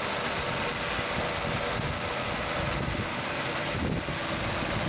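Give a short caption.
Scania R470 truck's diesel engine idling steadily.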